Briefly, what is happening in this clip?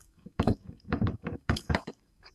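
Close-miked chewing of oat-crusted fried chicken fillet: wet mouth clicks and crunching.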